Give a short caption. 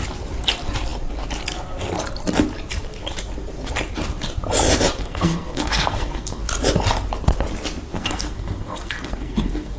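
Two people eating noodles with forks from foil plates: slurping and chewing in irregular bursts, with forks clicking and scraping on the foil.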